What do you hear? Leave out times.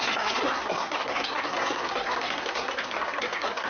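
A small group of people applauding with hand claps.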